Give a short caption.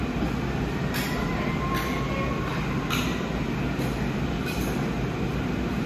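Metal spatulas scraping and tapping on the frozen steel plate of a rolled ice cream machine.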